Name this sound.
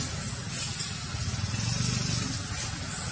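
engine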